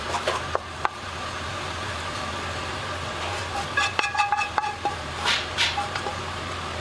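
A wok and a stainless-steel tray clinking as stir-fried glass noodles are tipped from the pan onto the tray, with a brief metallic ringing about halfway through. A steady low machine hum runs underneath.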